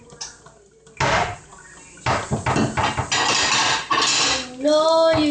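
Dishes and cutlery clattering and clinking as they are washed by hand in a sink, starting about one and a half seconds in, with many sharp knocks. A voice briefly sings near the end.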